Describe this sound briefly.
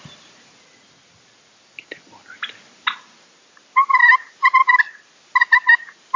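Rio Grande wild turkeys gobbling.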